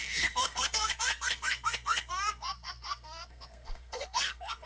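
A person laughing hard in a fast run of ha-ha bursts, about four a second, over a steady low hum.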